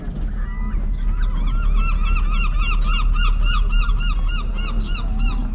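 A gull calling: a long run of rapid, repeated yelping notes, about three to four a second, starting about a second in and going on for around four seconds.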